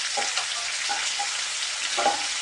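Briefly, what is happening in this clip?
Hot oil sizzling steadily in a nonstick kadai as mustard seeds, fennel seeds, garlic and dried red chillies are tempered. Frequent short clicks and taps come through as a spatula stirs the pan.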